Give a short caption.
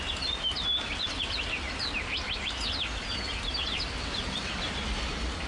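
Steady rain with small birds chirping in quick clusters of high, sharp notes.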